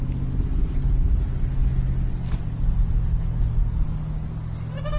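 Steady low rumble with a faint hum. Near the end comes one high squeak held for about a second: the metal chain of a playground swing creaking under a rider.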